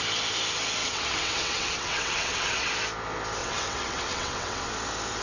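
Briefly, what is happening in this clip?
High-pressure washer spraying water onto an air conditioner's heat-exchanger fins to wash off tobacco tar: a steady hiss of spray with the washer's pump motor humming underneath. The spray breaks off briefly a few times.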